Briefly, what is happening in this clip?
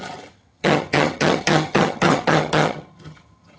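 Hand hammer striking the steel core of a microwave oven transformer on a wooden workbench, knocking the transformer apart. The blows come in quick runs of several strikes each.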